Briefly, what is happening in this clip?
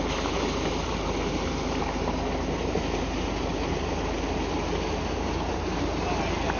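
Water gushing steadily from a tubewell pump's outlet pipe and splashing into a concrete tank. Under it a tractor engine hums as it drives the belt-driven pump at raised speed to test the new bore's full flow.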